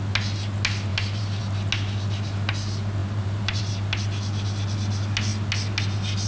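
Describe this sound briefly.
Chalk writing on a chalkboard: faint, irregular taps and short scratches as the strokes of letters go down, over a steady low hum.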